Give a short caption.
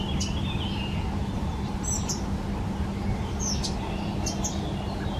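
Small songbirds chirping and calling. Dense, busy twittering comes first.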